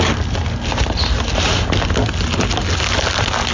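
Plastic poly shipping mailer being torn and pulled open, crinkling and rustling with scattered clicks and one loud crackle near the end. Wind rumbles on the microphone underneath.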